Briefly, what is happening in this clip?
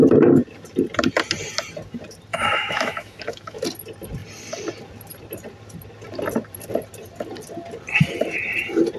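Hands working among wires and small metal parts, making scattered metallic clinks, clicks and jangling.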